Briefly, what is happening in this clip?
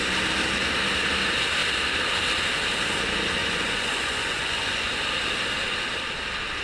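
A vehicle's engine running under a steady rush of wind or road noise.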